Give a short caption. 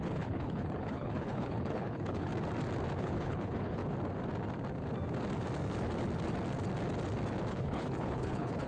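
Loud, steady wind rush on the microphone of a rider moving at speed on a Yamaha NMAX scooter.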